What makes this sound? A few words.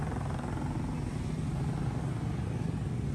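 motorcycle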